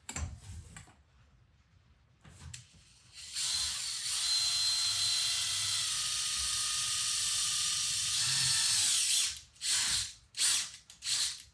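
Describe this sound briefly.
Cordless drill boring holes through a colander's metal rim for rivets.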